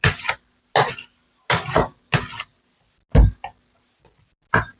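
Short taps and rubbing scrapes of hands working a tempered-glass screen protector against a phone's glass screen, about eight in a few seconds, the loudest near two seconds in.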